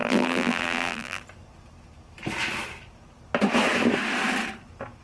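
Dry wheat berries poured into a grain mill's plastic hopper with a hissing rattle, in three pours of about a second each.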